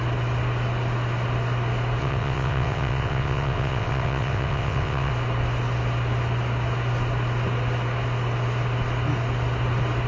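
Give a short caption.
A steady low hum under a constant hiss.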